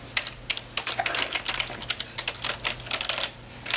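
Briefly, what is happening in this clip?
Computer keyboard keys clattering in irregular, uneven clicks as a baby slaps and pats at them with her hands.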